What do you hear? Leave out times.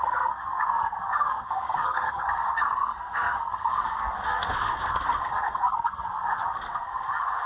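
A large flock of white domestic turkeys calling all at once, a dense, constant chatter of overlapping calls with no pause.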